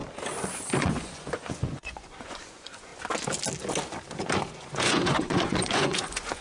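Kia Sorento tailgate unlatched and swung open, then the metal wire door of a plastic dog crate unlatched and rattled open: a string of sharp clicks, clanks and rattles.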